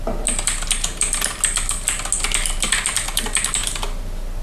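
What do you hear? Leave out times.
Typing on a computer keyboard.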